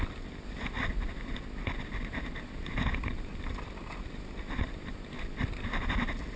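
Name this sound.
footsteps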